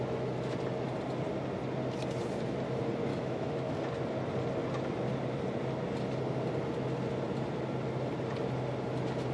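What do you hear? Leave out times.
Cab interior of a Volvo FH16 660 truck cruising steadily: its 16-litre six-cylinder diesel and road noise make a constant hum.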